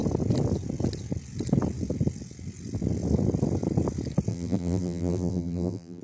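Bicycle rolling along a paved trail, heard from a handlebar-mounted camera: a rough rumble with many small rattling clicks. The noise drops away sharply about five and a half seconds in.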